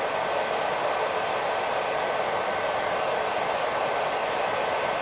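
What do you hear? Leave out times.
Hair dryer blowing steadily with a thin whistle, drying wet paint on a model figure.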